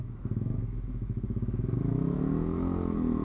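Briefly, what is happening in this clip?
Honda CB150R's single-cylinder engine running on the move.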